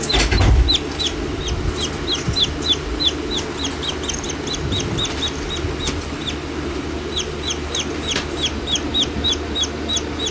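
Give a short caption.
Newly hatched Rhode Island Red chick peeping: runs of short, rapid falling chirps, in bursts broken by pauses.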